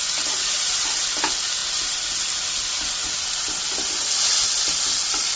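Onions and ginger-garlic-tomato paste sizzling steadily in hot oil in a non-stick karahi, stirred with a wooden spatula that scrapes the pan now and then.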